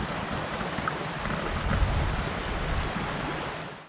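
Steady outdoor rushing noise with an uneven low rumble, fading out near the end.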